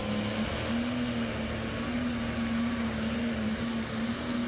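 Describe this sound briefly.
Diesel pulling-tractor engines at full throttle under heavy load, dragging the weight sled; loud and steady.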